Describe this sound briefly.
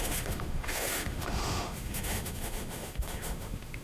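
Paintbrush scumbling acrylic paint onto a stretched canvas: a series of short, scratchy scrubbing strokes.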